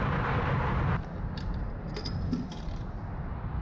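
Steady outdoor noise that cuts off about a second in, followed by a scatter of light metallic clicks and clinks from coins being handled at a coin-operated shower.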